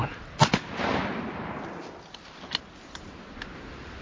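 Two shotgun blasts fired almost together, about half a second in, to flush a large group of ducks off a pond. A rushing wash of sound follows and fades over about a second and a half.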